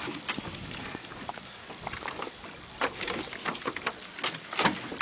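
Irregular knocks and clicks from a fishing rod and reel being handled against a boat, over a steady rushing noise. The sharpest knocks come about three and five seconds in.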